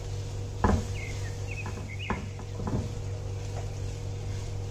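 A utensil knocking against a cooking pan three times, the loudest about a second in. A bird chirps a few short high calls in the background.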